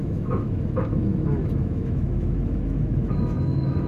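Steady low road rumble heard inside the cabin of a moving vehicle, with no breaks or changes in pace.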